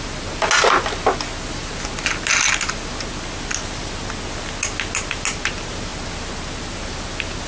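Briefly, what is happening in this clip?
Handling sounds from cleaning a camera lens element by hand.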